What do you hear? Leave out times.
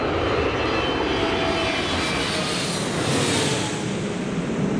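Twin-engine jet airliner passing low overhead on approach with its landing gear down: a steady rush of engine noise with high whining tones that slide lower in pitch as it goes over.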